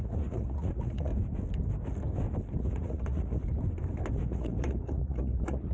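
Wind rumbling and buffeting on the microphone aboard a sailing catamaran under way, with scattered sharp clicks and ticks through it.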